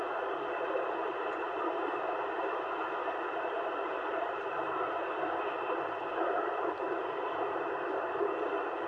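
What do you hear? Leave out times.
Yaesu FT-450 transceiver receiving the 27 MHz CB band in AM as it is tuned down through the channels: steady, narrow-band static hiss.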